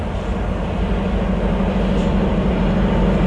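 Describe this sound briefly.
Approaching CSX Q112 stack train's diesel locomotives, a low engine rumble growing steadily louder.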